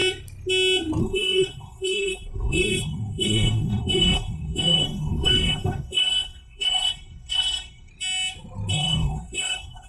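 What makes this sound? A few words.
backhoe loader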